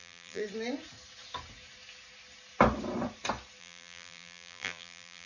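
Spatula stirring and scraping in a wok of frying carrots, with one loud scrape and knock about two and a half seconds in and a few light clicks later. Faint sizzling runs underneath.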